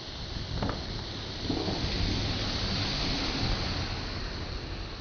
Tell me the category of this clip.
Sound effects > Vehicles